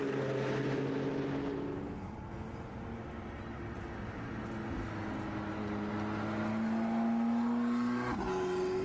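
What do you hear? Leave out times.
Porsche 911 GT3 RS (992) naturally aspirated flat-six, fitted with a fully straight-piped Soul exhaust, running at low revs as the car rolls off.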